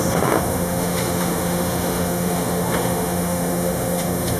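Small boat bilge pump motor running with a steady electric hum. A short plastic rasp about half a second in, as a cable tie is pulled tight around the wiring.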